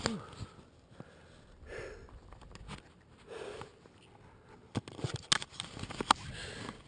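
A person breathing hard close to a GoPro microphone, with breaths every second or two. Between about four and a half and six and a half seconds in there are several sharp clicks and knocks from the camera being handled.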